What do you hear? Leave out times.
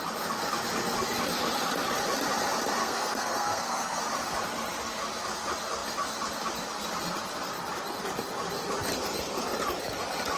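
Bachmann G-scale Percy model locomotive running on its track with a train of trucks: a steady motor-and-gear running noise with irregular clicks of wheels over the rail joints.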